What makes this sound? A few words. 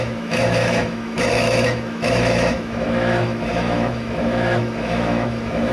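stepper motor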